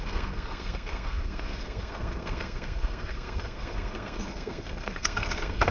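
Wind buffeting the camera's microphones over the crunch and rattle of a mountain bike rolling on a dirt trail, with a burst of sharp clattering rattles about four and a half seconds in.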